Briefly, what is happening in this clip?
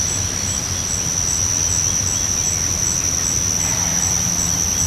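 Young great blue herons calling from the nest.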